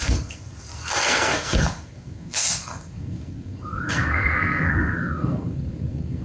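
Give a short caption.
Plastic paint cup being handled in gloved hands: several short crinkling, rustling bursts.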